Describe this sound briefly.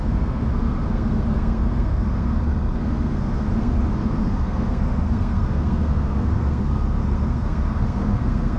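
Diesel passenger train running at steady speed, heard from inside the carriage: an even low rumble from the wheels and running gear, with a faint steady whine above it.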